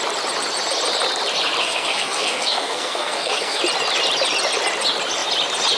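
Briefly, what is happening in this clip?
Many small birds chirping and twittering, dense short calls throughout, over a steady hiss of running water.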